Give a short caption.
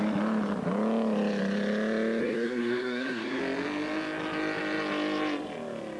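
Racing sedans' engines running hard in a pack, their pitch rising and falling as they accelerate and lift.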